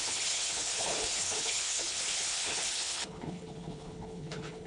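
Chopped onions sizzling in hot oil in a nonstick wok as they are stirred. About three seconds in, the loud sizzle cuts off abruptly, leaving a quieter, fainter frying over a steady low hum.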